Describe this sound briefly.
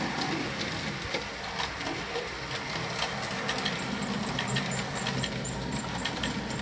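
Model train running along the track: a 2-6-6-2 articulated steam locomotive model pulling passenger coaches, with a steady small-motor hum and scattered clicks of wheels over rail joints.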